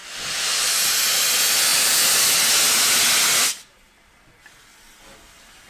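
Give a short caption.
A steam locomotive's whistle gives one short, deep blast.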